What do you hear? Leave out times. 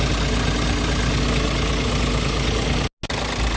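Scania R450 truck's 13-litre six-cylinder diesel engine idling steadily, heard close up from beside the chassis.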